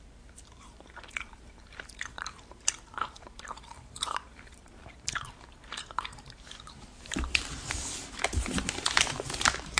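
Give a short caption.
Close-miked chewing of sour gummy worms.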